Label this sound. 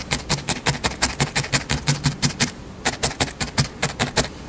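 felting needle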